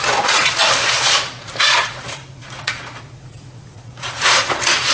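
Cardboard box and clear plastic packaging of a boxed chocolate bunny being handled and rustled, in several short bursts, with a quieter pause in the middle.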